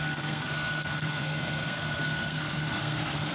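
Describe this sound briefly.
Combine harvester running steadily while cutting standing wheat: a constant low engine drone with the clatter of the cutting and threshing gear.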